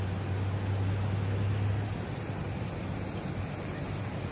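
Vehicle driving through floodwater: a steady rush of water, with a low hum that drops away about two seconds in.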